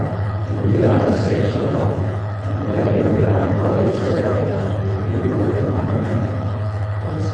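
Congregation reading a prayer aloud together, many voices overlapping in a dense murmur, over a steady low hum.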